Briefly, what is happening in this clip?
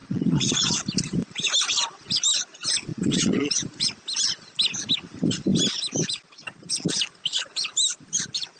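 Birds chirping rapidly and continuously in short high notes, with several low muffled bursts mixed in.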